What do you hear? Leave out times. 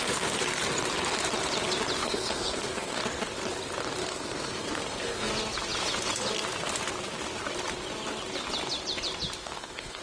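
Mountain bikes clattering over a cobblestone road as a group of riders passes close.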